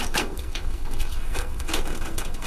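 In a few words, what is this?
wood stove fire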